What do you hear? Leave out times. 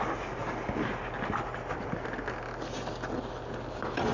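Jeep soft-top fabric rustling and scraping as it is stretched and pulled by hand over the windshield header.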